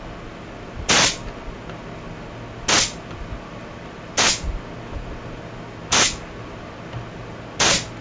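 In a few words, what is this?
desoldering pump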